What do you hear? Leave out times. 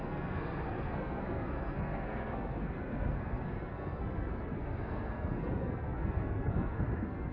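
Steady roar of military display aircraft flying over, slowly fading.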